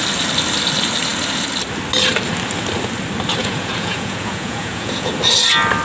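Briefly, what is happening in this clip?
Tilapia pieces deep-frying in hot oil in a steel wok, a steady high sizzling hiss as a metal ladle stirs them.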